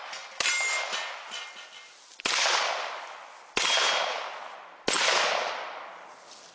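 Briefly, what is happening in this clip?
Pistol shots with steel plate targets clanging, each shot trailing off in a long ring.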